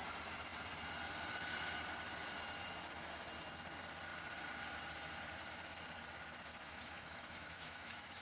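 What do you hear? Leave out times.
SD40-2 diesel locomotive moving slowly with a couple of cars: a low engine rumble under a squealing wheel tone that wavers up and down in pitch.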